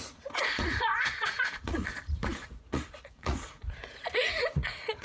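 Several punches with boxing gloves landing on a body as sharp slaps and thuds, mixed with a child's laughter and high squeals.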